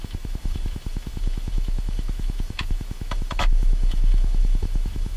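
A few light clicks and knocks from parts being handled under the dashboard, over a low, rapid pulsing rumble. The clicks come about two and a half seconds in and in a short cluster about three and a half seconds in.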